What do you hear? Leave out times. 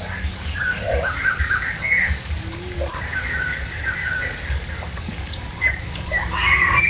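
Small birds chirping repeatedly in forest ambience, over a steady low rumble.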